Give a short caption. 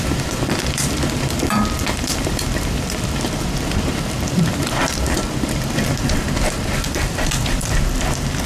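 French toast frying in butter on a griddle pan, sizzling steadily, with repeated sharp clicks and scrapes of metal spatulas against the pan.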